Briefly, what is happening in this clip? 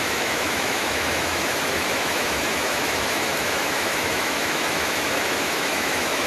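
Steady rain falling, an even hiss that does not let up.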